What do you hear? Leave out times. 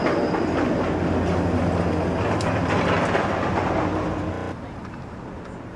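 Streetcar rolling past on street tracks.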